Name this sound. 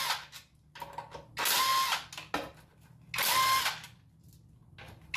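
power driver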